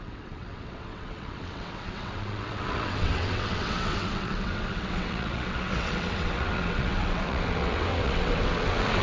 Sec., Longhua St., Zhongli Dist., Taoyuan City - At the traditional market entrance
At the traditional market entrance, Traffic sound, Binaural recordings, Sony PCM D100+ Soundman OKM II
Taoyuan City, Taiwan, 29 November 2017, 08:51